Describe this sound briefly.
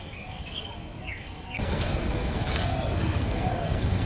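Small birds chirping and calling, with one quick downward-sweeping call, over a low rumble of wind on the microphone.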